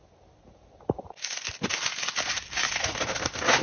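Silence for about a second, then faint, irregular rustling and scraping of corrugated cardboard being handled and folded by hand.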